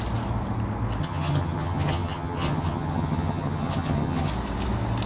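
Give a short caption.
Soft, scattered crackles and ticks of dried catnip being crumbled and dropped into a cardboard dish, over a steady low hum.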